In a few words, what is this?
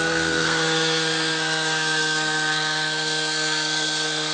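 cut-off saw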